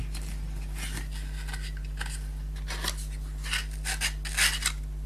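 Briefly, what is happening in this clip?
Thin wooden puzzle pieces being handled and fitted together by hand.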